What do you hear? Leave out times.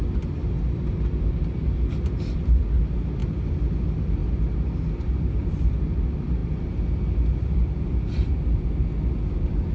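Cabin noise inside an Airbus A320 taxiing on the ground: a steady low rumble from the idling engines and the rolling airframe.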